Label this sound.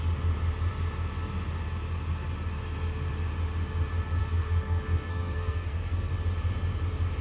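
freight train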